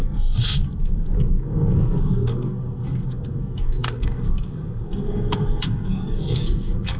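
Steady low road and engine rumble inside a moving car's cabin, with scattered light clicks and knocks.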